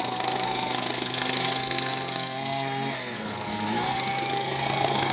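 BOKE BK95A gasoline jackhammer running at high revs with its engine note over the noise of the breaker. A little past halfway the engine speed sags briefly, then climbs back up.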